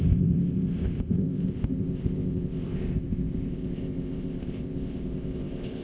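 Car engine running steadily at close range, its revs drifting slightly up and down, with two sharp clicks between a half and one and a half seconds in.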